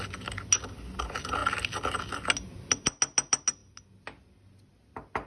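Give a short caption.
Porcelain pestle grinding a coarse granular mixture against the inside of a porcelain mortar, an uneven gritty scraping as the grains are crushed to a fine powder.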